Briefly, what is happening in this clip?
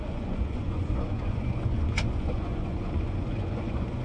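Car driving on a wet road, heard from inside the cabin: steady engine hum and road noise.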